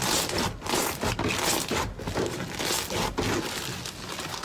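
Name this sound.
slime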